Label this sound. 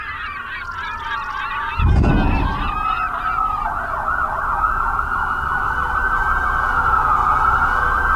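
siren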